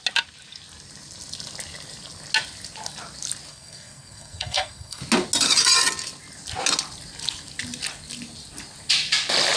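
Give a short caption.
Steel ladle scraping and knocking against a metal wok while stirring a wet tripe stew.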